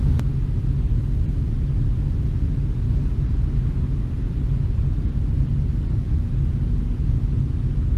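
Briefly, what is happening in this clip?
Wind buffeting the camera's microphone: a steady, uneven low rumble.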